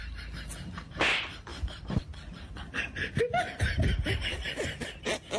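People laughing in quick, choppy bursts from about three seconds in, after a short loud burst of noise about a second in and a sharp click.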